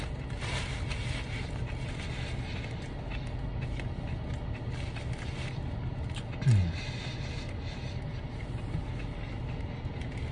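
Steady low hum of a car idling, heard inside the closed cabin. About six and a half seconds in, a man makes one brief falling vocal 'mm' while eating.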